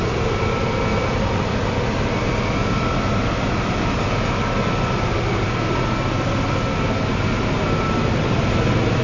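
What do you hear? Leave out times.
Volkswagen MK8 GTI's turbocharged 2.0-litre four-cylinder engine idling, a steady low hum that swells slightly a couple of times.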